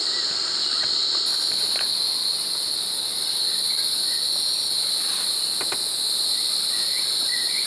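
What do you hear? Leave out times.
Steady high-pitched insect chorus.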